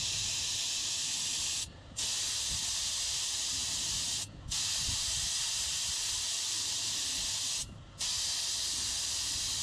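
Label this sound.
tire deflation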